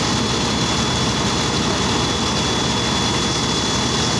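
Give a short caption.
Fire truck engine running steadily with a constant high whine, supplying water to the aerial ladder's elevated stream.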